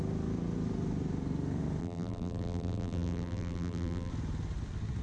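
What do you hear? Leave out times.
ATV engine running steadily close by.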